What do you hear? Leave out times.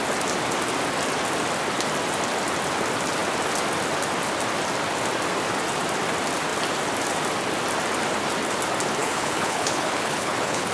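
Light rain falling steadily: an even hiss of rain with scattered faint drop ticks.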